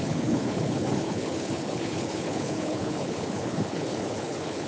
long grass blowing in the wind and the odd pheasant